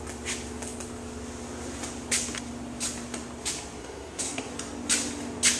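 Footsteps scuffing on a concrete garage floor, about a dozen short scrapes at an uneven walking pace, over a steady low hum.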